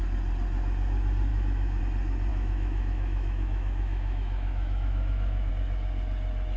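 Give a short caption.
Heavy earthmoving machine's diesel engine running steadily with a low, even rumble.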